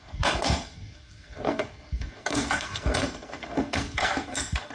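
Colour-coded plastic speaker-cable plugs clicking as they are pulled out of the speaker sockets on a Sony AV receiver's back panel, with the cables rattling: two clicks near the start, then a quick run of clicks and knocks from about halfway through.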